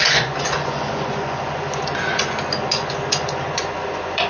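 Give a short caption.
Sharp metallic clicks and taps as a hardened steel gib screw is handled and fitted into the milling machine's Y-axis.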